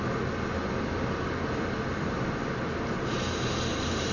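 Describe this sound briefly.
Charcoal scratching on paper.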